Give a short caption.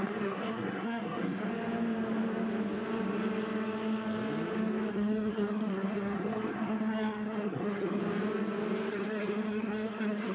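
Several BriSCA F2 stock car engines running hard together on a shale oval, a loud, steady engine note with pitches rising and falling as the cars lap, brake and accelerate past one another.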